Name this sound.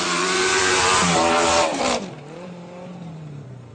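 motorcycle engine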